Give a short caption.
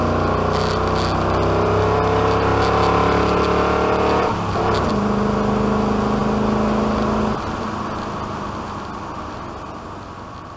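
Carbureted 302 V8 in a 1970s Ford F-series pickup with a T5 five-speed manual, heard from inside the cab. It pulls hard through the gears, its note climbing between shifts with breaks at the shifts.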